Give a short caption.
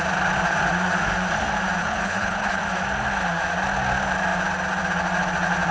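Blade 350 QX3 quadcopter's electric motors and propellers whirring steadily, heard close up from the aircraft itself.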